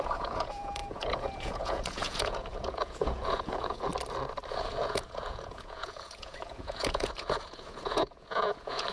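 Gusty wind buffeting the microphone, with many short, sharp flaps and knocks through it.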